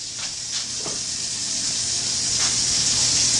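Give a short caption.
A Yorkshire terrier gives short, high yips and barks in quick clusters of three to five, begging for food being prepared.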